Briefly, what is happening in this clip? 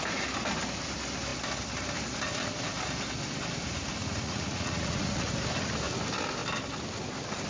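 Concrete paving machine's electric motors and needle vibrators working fresh concrete.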